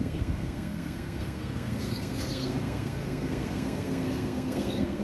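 An engine running steadily, a low hum.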